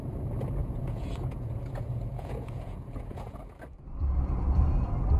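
Car dashcam audio from inside a moving car: steady engine and road rumble with faint rattles. About three and a half seconds in it drops out briefly and gives way to a different, deeper and louder road rumble.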